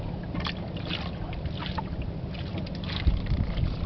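Hands raking through a wet heap of mud and small shells in a wooden boat, picking out shrimp from the net's catch: scattered soft squelches and small clicks over a steady low hum.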